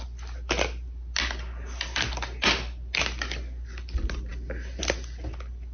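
Tarot cards being handled and laid down on a table: a string of irregular sharp snaps and taps.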